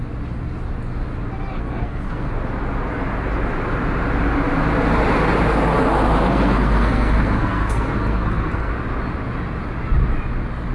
Sec., Zhuangbin Rd., Zhuangwei Township - At the roadside
At the roadside, In front of the convenience store, Traffic Sound
Sony PCM D50+ Soundman OKM II
Yilan County, Taiwan